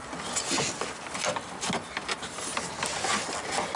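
Hands handling the plastic fuel-line connectors as they are pushed onto the fuel filter of a VW Mk4 GTI, making a few sharp clicks and light knocks, the loudest about one and a half seconds in.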